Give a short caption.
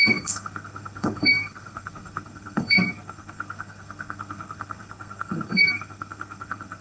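Keypad beeps from an Advanced Instruments cryoscope as its buttons are pressed: about fifteen short, high single beeps at irregular intervals over a faint steady hum.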